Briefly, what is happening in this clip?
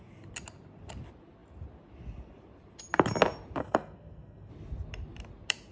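Light metal clicks and clinks as a steel cutting blade, its nut and a metal rod tool knock against a battery grass trimmer's head during fitting.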